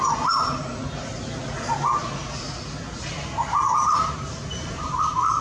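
Male Asian koels calling in a territorial exchange between two males defending a tree. Four short calls come about a second and a half apart.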